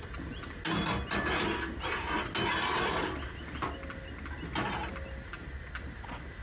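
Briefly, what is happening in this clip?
Scattered clicks and knocks of metal camp cookware being handled.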